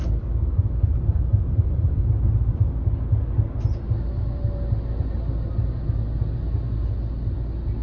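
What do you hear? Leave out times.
Tram running along street track, heard from inside the driver's cab.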